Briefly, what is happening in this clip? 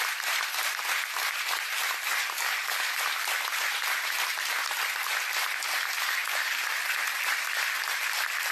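A crowd applauding, many hands clapping in a dense, steady patter, with whistling from the audience mixed in.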